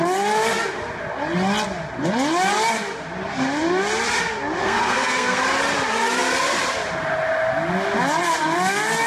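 Two Ferraris drifting together: their engines rev up and down in repeated swings about once a second, over bursts of tyre squeal as the spinning rear tyres slide across the asphalt.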